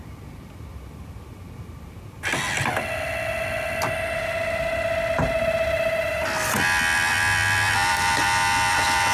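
Slot-loading CD drive of an iMac G3 starting up about two seconds in: a steady motor whine with scattered clicks, shifting to a different, louder whine after a sharp click about six and a half seconds in. The drive is struggling with the disc, its eject motor weak and, as the owner puts it, about on its last legs.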